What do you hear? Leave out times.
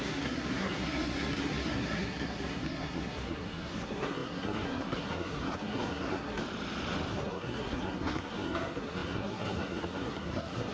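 Malaxa diesel railcar pulling away, heard from its window.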